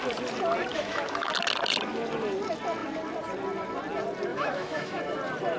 Stare Miasto, Warszawa, Pologne - Fontanna warszawskiej Syrenki
Fontanna warszawskiej Syrenki w Rynek Starego Miasta